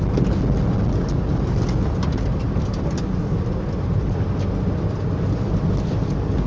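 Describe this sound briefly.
Steady low rumble of car road and engine noise heard inside the cabin, with scattered light crackles of the shiny PVC rain suit's fabric.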